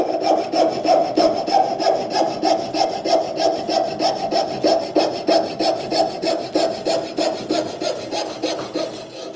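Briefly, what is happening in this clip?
Coping saw cutting through a small block of wood in quick, even back-and-forth strokes, the blade cutting on the push stroke.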